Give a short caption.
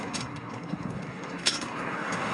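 Cars passing on the road beside the sidewalk.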